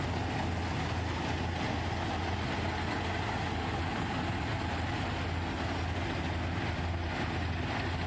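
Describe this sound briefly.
KS 9300 combine harvester running steadily: its turbocharged Ashok Leyland diesel engine and machinery make a loud, constant drone with no change in pitch.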